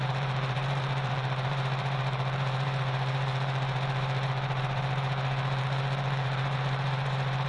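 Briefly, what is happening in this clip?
Compact tractor engine running steadily at constant speed as the tractor drives, heard close up from its hood: an even drone that holds one pitch throughout.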